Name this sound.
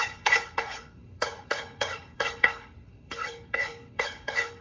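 frying pan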